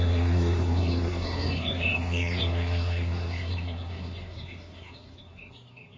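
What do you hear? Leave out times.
Small birds chirping and twittering over a steady low hum.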